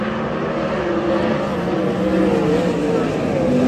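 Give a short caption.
A field of sprint cars racing around a dirt oval, several V8 engines running together with pitch rising and falling through the turns.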